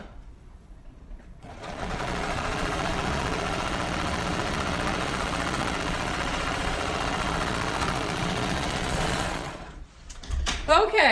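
Electric sewing machine re-stitching a short stretch of seam. After a brief pause the motor runs steadily for about eight seconds, then stops.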